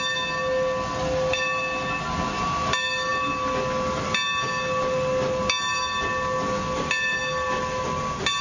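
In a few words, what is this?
steam locomotive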